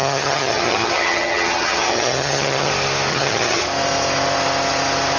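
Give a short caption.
Gas-powered disc cutter with a diamond blade cutting through a poured concrete wall. The engine runs hard under load, its pitch wavering as the blade bites.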